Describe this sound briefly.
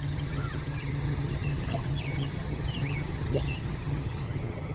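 Small birds chirping again and again over a steady low rumble.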